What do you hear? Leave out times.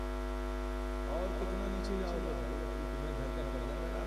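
Steady electrical mains hum with a buzz of many overtones through a public-address system.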